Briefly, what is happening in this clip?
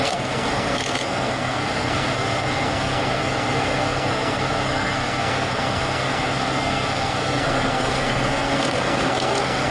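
Caterpillar 5130 mining excavator's big V16 diesel running steadily under load, with a hydraulic whine that drifts up and down in pitch as the boom and bucket move.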